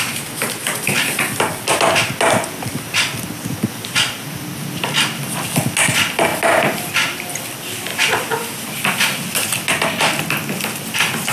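An Indian ringneck parrot's feet and claws tapping and scratching on a wooden tabletop as it hops and walks about. The taps come irregularly, with a few louder knocks about two and a half seconds and about six and a half seconds in.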